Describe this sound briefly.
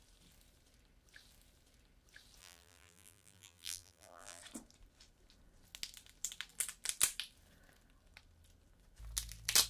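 Close-miked eating of soy-sauce marinated horsehair crab: bites, crunches and chewing, coming in scattered clusters with quiet gaps between.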